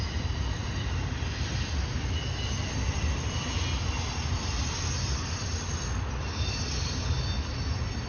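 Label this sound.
freight train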